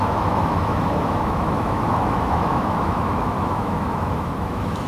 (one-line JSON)
{"title": "PUHU Otel, Kadıköy, İstanbul, Turkey - 922 AB sunday morning atmosphere", "date": "2022-09-25 07:20:00", "description": "Sunday morning atmosphere recorded from a window of a hotel room (2nd floor).\nAB stereo recording made from internal mics of Tascam DR 100 MK III.", "latitude": "40.99", "longitude": "29.03", "altitude": "19", "timezone": "Europe/Istanbul"}